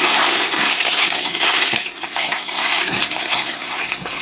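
Fresh spinach sizzling in olive oil in a nonstick skillet while it is stirred with a spatula, with scattered sharp clicks and scrapes of the spatula on the pan. The sizzle eases a little about halfway through.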